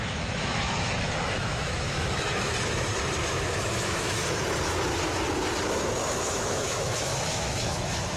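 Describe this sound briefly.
Boeing 737 airliner's jet engines on landing approach, flying low overhead. The engine noise is loud and steady.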